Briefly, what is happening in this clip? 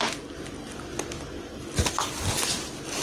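Paper rustling and crinkling as hands handle a craft of yellow paper wrapped round a tube, with scattered taps and knocks against it and the table.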